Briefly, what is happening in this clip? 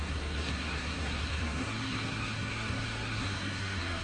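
Tiger Moth biplane's piston engine and propeller running in flight, a steady low pulsing beat, heard with heavy wind rush over a wing-strut-mounted camera.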